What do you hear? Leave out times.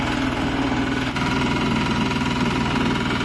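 Small drum concrete mixer running with a loud, steady mechanical drone.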